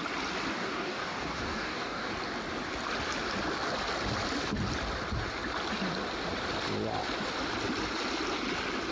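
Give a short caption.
River water rushing over shallow riffles around a drifting kayak, a steady wash. A few short louder splashes and knocks come through.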